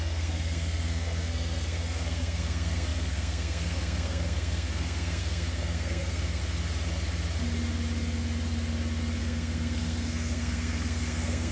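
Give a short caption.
Western Star vacuum truck with a Weichai diesel running steadily, driving suction through the large hose held down in the dig hole.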